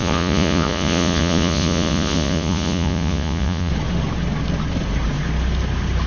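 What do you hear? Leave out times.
Herd of plains zebras galloping past over a dusty dirt track, their hoofbeats mixed into a loud, steady rush of wind on the microphone over a low engine hum.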